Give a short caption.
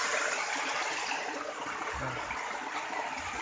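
Floodwater running fast over rocks and down a flooded channel.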